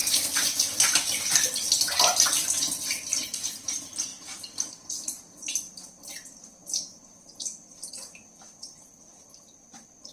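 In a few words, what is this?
water tap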